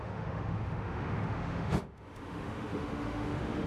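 Chevrolet Silverado's Vortec 5.3-litre V8 idling steadily, with one sharp knock about halfway through.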